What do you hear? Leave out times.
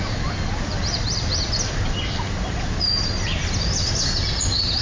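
Steady background noise with a low hum, broken several times by short bursts of high, rapid bird chirping.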